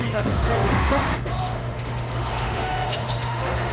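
Broadcast sound of a professional basketball game at low level: a basketball bouncing on the hardwood court, with faint commentary and arena noise underneath.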